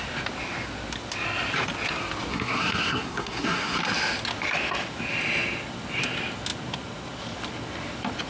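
Scattered knocks, clicks and scraping as a plastic coolant degas bottle is unclipped and worked free of its mount in a truck's engine bay, with one sharp click about halfway through.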